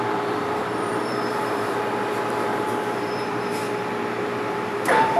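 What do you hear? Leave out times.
MTR Tsuen Wan Line M-Train braking to a stop in an underground station: steady rail running noise with a high, steady brake squeal in two tones.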